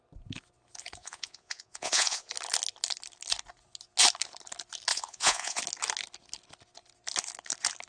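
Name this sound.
foil wrapper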